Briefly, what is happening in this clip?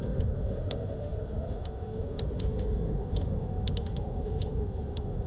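Several distant outdoor warning sirens sounding together, their held wailing tones slowly wavering and sliding in pitch as they rotate, over a steady low rumble.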